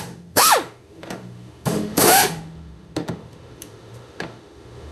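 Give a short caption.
Chicago Pneumatic air impact wrench hammering on the rear sprocket's nuts in about six short bursts, one winding down in pitch as the air motor slows.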